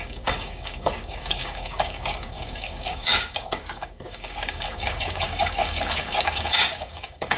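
A fork stirring thick pancake batter in a glass bowl: soft scraping and sloshing, with many small ticks and a few sharp clinks of the fork against the glass, the loudest about three and a half seconds in and near the end.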